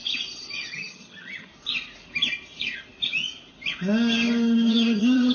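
Birds chirping in quick, short, falling calls at the opening of a played naat track. About three and a half seconds in, a long held tone with a hum-like steady pitch comes in under the chirps and steps up slightly near the end.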